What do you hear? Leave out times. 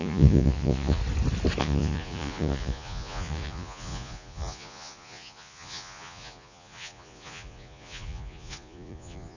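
Footsteps crunching on a wet gravel path.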